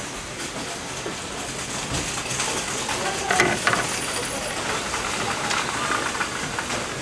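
Steady hiss from a large, heavily steaming stockpot of braised pig's feet. A few short metallic clinks come from tongs and a metal strainer, about two and three seconds in.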